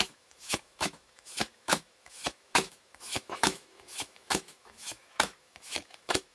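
Pokémon trading cards being slid and flicked one at a time in the hands, a faint, dry snap about three times a second.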